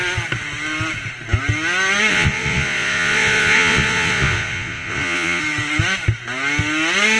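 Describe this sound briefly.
Dirt bike engine revving up and dropping back again and again as the rider works the throttle over rough trail, with short knocks from the bike bouncing over the ground.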